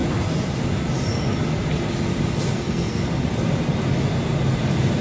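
Steady low rumble of an Elizabeth line Class 345 electric train at an underground station platform.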